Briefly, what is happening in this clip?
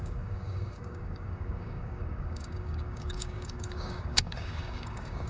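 Light metallic clinks and ticks from a bent spinnerbait and a baitcasting rod and reel being handled.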